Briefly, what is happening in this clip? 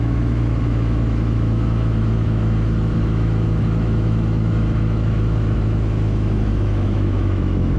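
BMW R nineT's air/oil-cooled boxer twin engine running under a riding rider.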